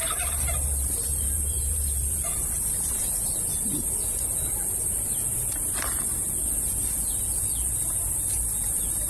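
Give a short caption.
Steady high-pitched drone of insects, with a few brief sharp sounds standing out above it.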